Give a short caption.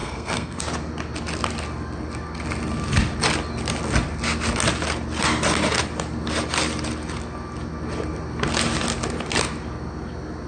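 A metal spoon prodding and scraping under a crispy fried chicken cutlet in its paper bag, with the paper crinkling.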